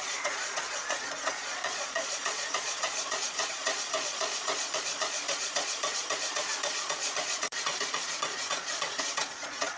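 Wire balloon whisk beating a thick custard mixture in a stainless steel bowl, its wires ticking against the metal about five times a second over a wet swishing. The whisking stops about a second before the end.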